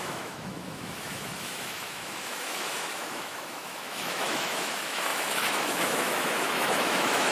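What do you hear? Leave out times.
Sea waves breaking and washing up a sandy beach, the surf rising and falling in long surges.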